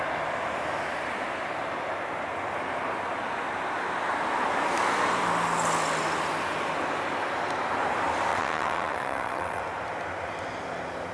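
Boeing 737-800's CFM56-7B jet engines during landing rollout: a broad rushing roar that swells to its loudest about five and a half seconds in as reverse thrust builds, then slowly eases.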